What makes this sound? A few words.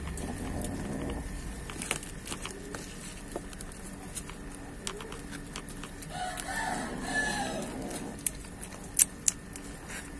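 rooster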